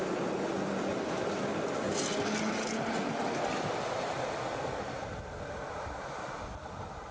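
Two-car electric light-rail tram passing close by: a steady rumble of wheels on rail, with brief high squeaks about two and a half seconds in, fading as the tram draws away.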